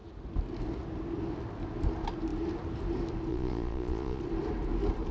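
Wind buffeting a handlebar-mounted camera and tyre rumble from a bicycle rolling along a concrete road, with a steady hum and a few light knocks.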